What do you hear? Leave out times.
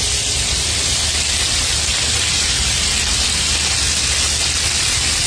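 Chicken pieces frying in a pan of hot oil: a steady sizzle, with a low hum underneath.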